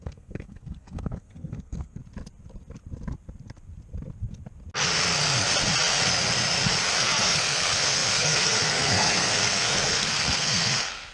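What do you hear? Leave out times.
Angle grinder spinning a brass wire cup brush against the air compressor's gasket surfaces to strip off old gasket material.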